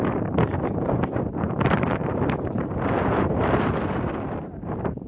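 Wind buffeting a camera's built-in microphone: a loud, gusting rumble that eases briefly about five seconds in.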